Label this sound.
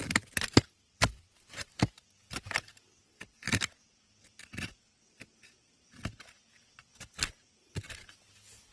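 chopping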